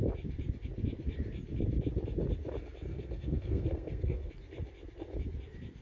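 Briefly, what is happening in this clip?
A dog panting, in uneven repeated breaths.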